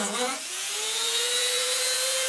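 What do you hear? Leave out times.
Flex-shaft rotary tool whining as its bit cuts into a wooden board. The pitch wavers and sags, dropping sharply and recovering several times.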